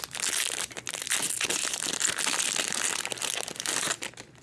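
Foil wrapper of a Topps Gallery baseball card pack being torn open and crinkled. It makes a dense crackle that lasts about four seconds and stops a little before the end.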